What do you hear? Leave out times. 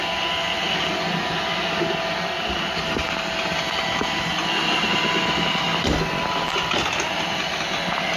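iRobot Roomba S7 robot vacuum driving about on carpet, its motors giving a faint steady whine.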